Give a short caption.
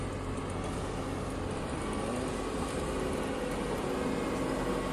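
Heavy diesel engines of earthmoving machines running: a Komatsu GD675 motor grader working up a dirt slope.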